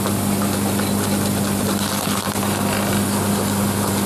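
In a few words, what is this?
pen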